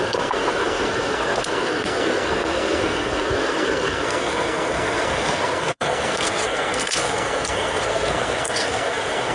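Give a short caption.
A shallow river running over rocks: a steady rushing of water, with a few faint clicks and taps over it.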